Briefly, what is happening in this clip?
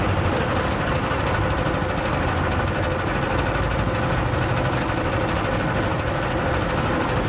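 Electric stainless-steel sugarcane juicer running with a steady hum as its rollers crush cane stalks being fed through.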